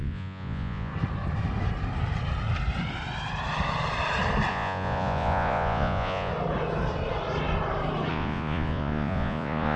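Turbine engine of a radio-controlled model jet flying past, its sound swelling with a sweeping rise and fall in pitch to its loudest about halfway through, then easing off, and building again right at the end as it comes round once more.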